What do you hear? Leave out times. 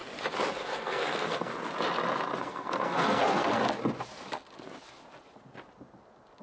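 Large wooden kitchen cabinet being shifted, slid and tipped on a car trailer.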